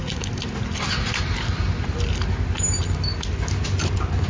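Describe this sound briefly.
A motor vehicle's engine running close by and growing gradually louder, with scattered light clicks and clatter over it.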